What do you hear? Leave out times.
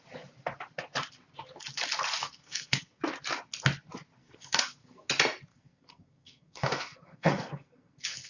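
Upper Deck Trilogy hockey card box and foil packs being handled: a run of short, sharp rustles, scrapes and crinkles as the packs come out of the box and a pack wrapper is torn open.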